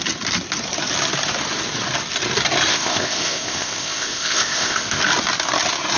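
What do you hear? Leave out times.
Smitty sled's two skis dragging over snow-covered lake ice under about 200 pounds of gear, with boots crunching in the snow: a steady scraping crunch full of small crackles.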